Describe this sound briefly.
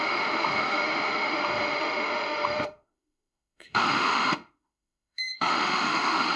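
Shortwave static hissing loudly from the C.Crane CCRadio SW's speaker.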